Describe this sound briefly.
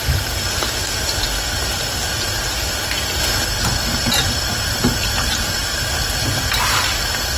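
Dough sticks deep-frying in hot oil in a pot.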